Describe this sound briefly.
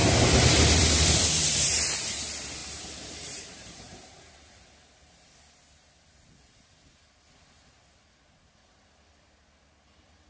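Freightliner Class 66 diesel locomotive and its Network Rail rail head treatment wagons passing through a station. The diesel rumble and wheel noise grow louder, with a couple of brief high-pitched sounds as it nears, are loudest as the train goes by.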